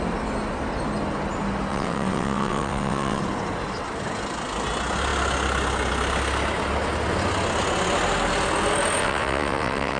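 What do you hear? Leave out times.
Jet engines of an Airbus A330-300 at takeoff power, a steady roar through the takeoff roll, lift-off and climb-out.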